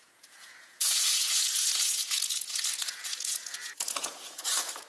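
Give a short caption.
Aluminium foil crumpled and scrunched by hand.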